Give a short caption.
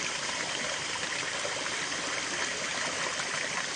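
Shallow rocky stream, water spilling over stones into a small pool: a steady babbling, trickling rush that does not change.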